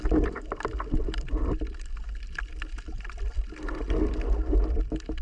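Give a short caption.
Muffled underwater noise picked up by a camera carried by a diver: water gurgling and sloshing over a steady low rumble, with many scattered sharp clicks and knocks.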